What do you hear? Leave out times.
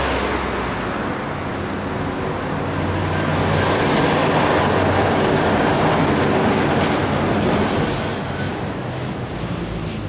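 Kawasaki Zephyr 1100's air-cooled DOHC inline-four idling steadily through a Mid-Knight four-into-one exhaust.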